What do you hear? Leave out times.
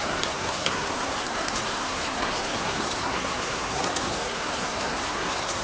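A steady, even hiss with small scattered ticks and crackles throughout, with no pauses or build-ups.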